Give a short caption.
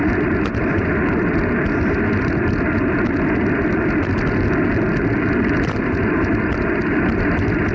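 Steady wind rush and road noise on the microphone of a camera riding along on a bicycle at speed, muffled above the low and middle range, with a few light knocks from bumps.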